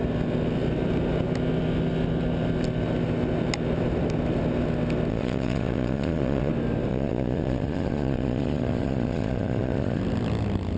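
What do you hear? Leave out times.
Can-Am 1000 XT ATV on snow tracks, its V-twin engine running at steady throttle.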